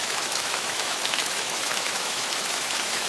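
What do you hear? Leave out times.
Steady rain falling: an even hiss made of many small drop impacts, with no let-up.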